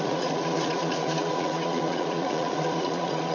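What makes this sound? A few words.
water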